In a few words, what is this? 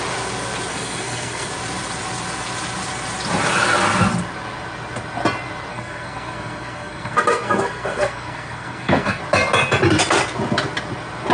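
kitchen cookware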